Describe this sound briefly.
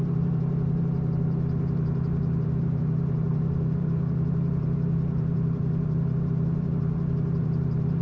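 Magni Gyro M16 gyrocopter's pusher-propeller engine running steadily in flight, heard from the open cockpit as a loud, even drone with no change in pitch.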